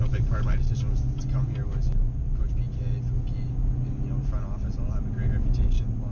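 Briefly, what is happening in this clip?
Steady low cabin rumble of a Chevy Silverado Trail Boss pickup on the move, from its 5.3-litre V8 and road noise, under a man's voice.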